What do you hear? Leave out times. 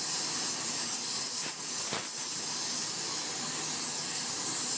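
Gas brazing torch flame hissing steadily while it heats the edge of a steel cane-shredder hammer to braze on TufCote hardfacing.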